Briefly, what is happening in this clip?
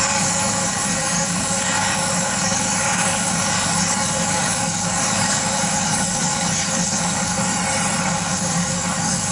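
Oxy-acetylene torch hissing steadily as it heats a horseshoe for Drill Tec traction, over a steady motor drone of constant pitch.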